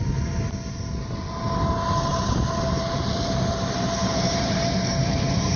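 Turboprop aircraft taxiing: a steady engine whine in two tones over a low rumble, growing louder about two seconds in.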